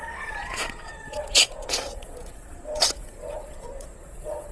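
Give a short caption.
A rooster crowing.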